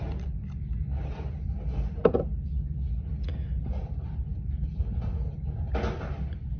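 Small handling noises at a fly-tying vise and its tools: soft rustles and clicks, with one sharp click a little over two seconds in, over a steady low rumble.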